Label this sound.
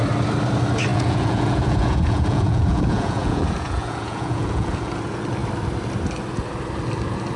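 boat engine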